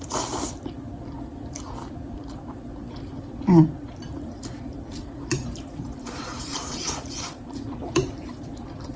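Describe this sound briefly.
A person eating hot instant ramen noodles: soft chewing and slurping with small clicks of mouth and fork, and blowing on the steaming noodles.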